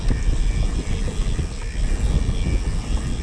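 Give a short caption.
Wind rumbling steadily on the microphone of a mountain bike rider moving along a trail.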